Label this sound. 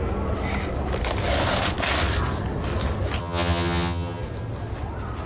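leaf rake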